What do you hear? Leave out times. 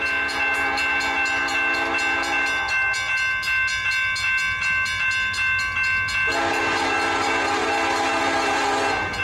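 Union Pacific EMD freight locomotive horn sounding four blasts as the train approaches.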